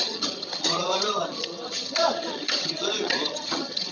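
Long knife scraping the scales off a large carp against a wooden block, in sharp strokes about once or twice a second.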